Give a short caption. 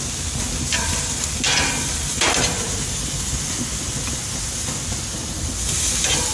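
Tomahawk steak and lamb chops sizzling on a gas grill's grates in a steady hiss.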